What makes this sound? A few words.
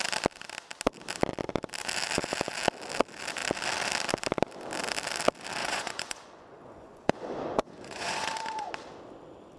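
fireworks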